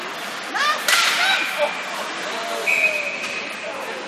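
Ice hockey spectators shouting in the rink, with a sharp crack about a second in and a short blast of a referee's whistle near the end.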